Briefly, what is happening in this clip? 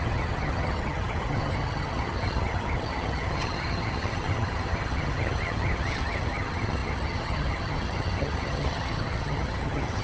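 Railway station background: a steady low rumble, with a bird's rapid high chirping coming and going.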